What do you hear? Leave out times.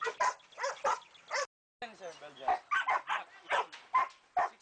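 Several dogs in kennels barking and yipping rapidly, many barks overlapping in a constant din.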